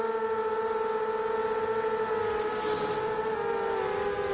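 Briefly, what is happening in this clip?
A 250-size racing quadcopter's brushless motors and propellers whining steadily in flight, heard from on board.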